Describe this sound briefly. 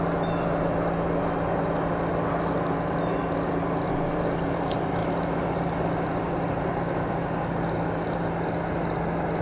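Insects trilling in a steady chorus, a high, fast-pulsing trill that never lets up, over a steady low hum.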